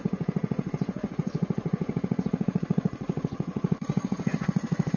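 Small engine running steadily, with a fast, even pulse of about thirteen beats a second.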